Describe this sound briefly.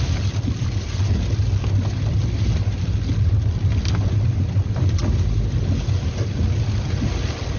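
A car driving through heavy rain, heard from inside the cabin: a steady low rumble of the car and its tyres on the wet road, with the hiss of rain on the body and windshield.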